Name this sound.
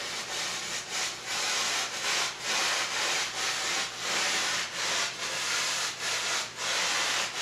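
CO2 gas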